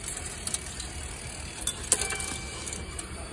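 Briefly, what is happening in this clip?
Coins being fed into a subway ticket machine's coin slot.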